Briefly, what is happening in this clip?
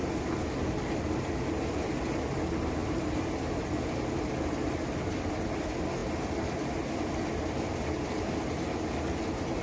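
Brush roller onion peeling machine running: a steady mechanical drone from its motor and spinning brush rollers, with onions tumbling and rubbing against the brushes.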